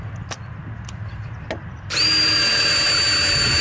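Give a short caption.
DeWalt brushless cordless drill spinning a 3/8-inch masonry bit through a bolt hole in a wooden post to mark the brick behind it, in two short runs with a steady high whine.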